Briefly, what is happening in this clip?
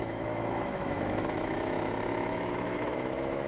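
1978 Yamaha YZ80's single-cylinder two-stroke engine running as the bike is ridden, its pitch rising and falling as the throttle opens and closes.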